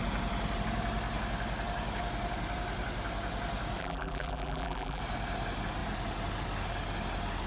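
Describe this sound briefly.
Mercedes-AMG E63 wagon's twin-turbo V8 idling steadily.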